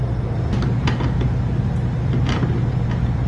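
A wrench loosening the rear axle nut of an Uberscoot electric scooter: a few scattered, irregular metallic clicks and ticks, the loudest about three and a half seconds in, over a steady low hum.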